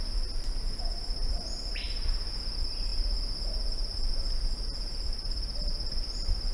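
Steady high-pitched trilling of insects, with two short falling chirps, one about two seconds in and one near the end.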